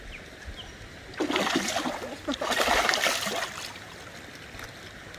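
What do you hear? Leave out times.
Large farmed fish, salmon and rainbow trout, splashing and sloshing at the surface of a pond as they take feed: a few separate splashes at uneven intervals.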